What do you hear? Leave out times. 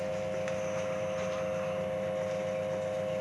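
Quail chicks peeping.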